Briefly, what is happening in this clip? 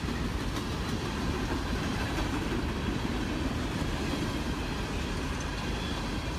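Freight train of coal gondola cars rolling past close by: a loud, steady rumble of steel wheels on the rails.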